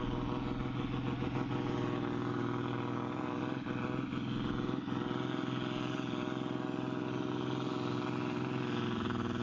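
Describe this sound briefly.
John Deere diesel tractor engine running flat out under heavy load while pulling a weight sled, its note slowly sagging as the load builds.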